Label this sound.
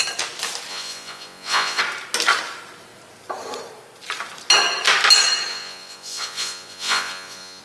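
plastic sheet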